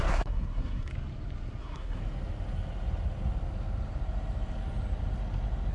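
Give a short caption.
A motor vehicle being driven, its engine and road noise a steady low rumble.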